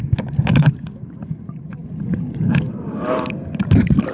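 Muffled sound of a camera's microphone held under pool water: low sloshing and surging with scattered sharp clicks and knocks, the higher sounds mostly cut off.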